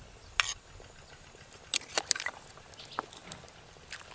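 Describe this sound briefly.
Soup being ladled from a steel pot into a ceramic bowl: liquid pouring, and a metal ladle clinking sharply against the pot and bowl many times.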